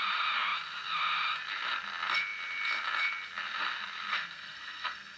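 Transistor AM clock radio's speaker giving out hiss and crackle as a knob on its board is turned, with a brief whistle about two seconds in. The radio is working again after its capacitors were replaced.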